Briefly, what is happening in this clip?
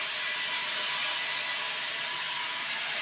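Sawmill saw cutting white meranti timber into boards: a steady high sawing noise.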